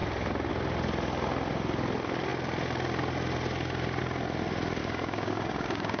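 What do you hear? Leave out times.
Bell Boeing MV-22 Osprey tiltrotor flying low overhead in helicopter mode on its landing approach.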